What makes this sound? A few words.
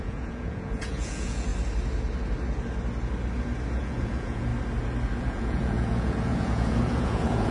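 freight train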